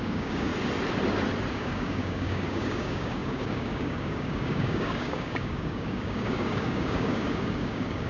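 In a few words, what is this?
waves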